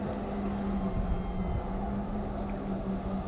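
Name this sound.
jet ski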